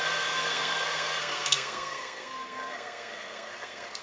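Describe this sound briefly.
Stand mixer motor running on high, whipping eggs and sugar.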